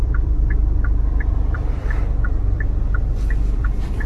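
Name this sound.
turn signal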